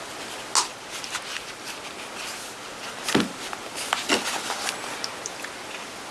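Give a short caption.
A smartphone and its black leather wallet case being handled.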